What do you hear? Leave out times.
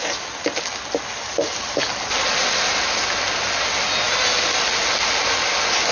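Beaten egg and shredded cabbage sizzling in hot oil in a metal pan, with frequent scraping and knocking strokes of a wooden spatula stirring and breaking up the egg.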